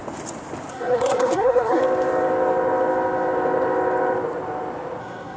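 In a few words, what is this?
train horn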